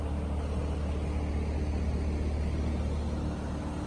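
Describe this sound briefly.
New 2020 Payne heat pump outdoor unit running in heat mode: steady compressor hum with the condenser fan turning.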